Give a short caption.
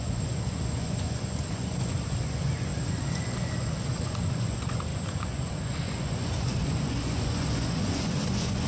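Forest background noise: a steady hiss with a constant high-pitched whine.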